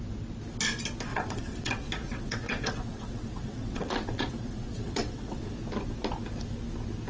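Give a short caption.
Irregular metallic clinks and clicks of CPU cooler mounting hardware.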